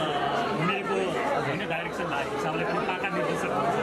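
Only speech: people talking, with a background of crowd chatter.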